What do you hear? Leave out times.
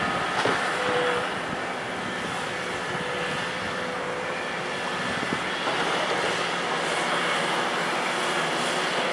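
Volvo EC700B LC crawler excavator's diesel engine running steadily under load through a dig-and-lift cycle in broken limestone. A few sharp knocks of bucket and rock come through.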